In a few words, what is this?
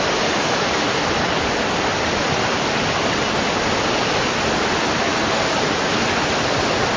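river water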